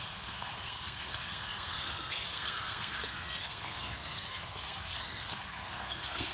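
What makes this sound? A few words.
birds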